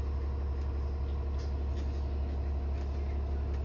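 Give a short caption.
Cabin sound of a 2019 New Flyer XD40 Xcelsior diesel transit bus under way: a steady low rumble of engine and road, with a few light clicks and rattles.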